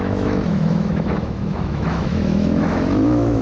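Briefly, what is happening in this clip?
Motocross bike engine running under the rider, its pitch dropping and climbing again as the throttle is rolled off and opened through the track's turns.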